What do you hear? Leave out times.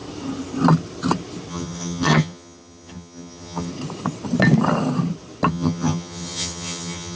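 Hard knocks and clatter from a square casting mold being tipped with a metal-handled tool and set back down on concrete blocks, as the freshly cast metal skull comes out onto the concrete.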